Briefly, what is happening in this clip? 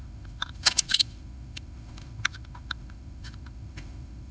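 Spring-loaded desoldering pump (solder sucker) being cocked and fired at solder joints on a circuit board.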